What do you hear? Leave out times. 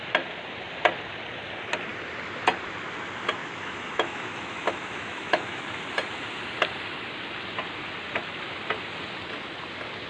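Water rushing steadily through a net fish barrier strung across a flooded channel.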